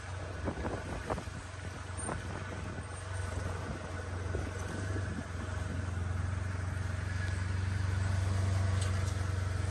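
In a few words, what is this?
engine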